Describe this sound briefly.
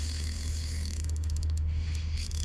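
Spinning reel being cranked in long runs, its gears working under load as a hard-fighting hooked salmon is played on the line.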